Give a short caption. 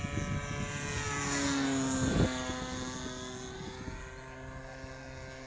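DLE 20cc single-cylinder two-stroke gasoline engine of an RC model plane (Rans S-20 Raven) in flight.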